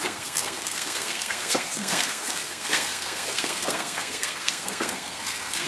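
Bible pages being turned and rustling, several short rustles and clicks over a steady room hiss.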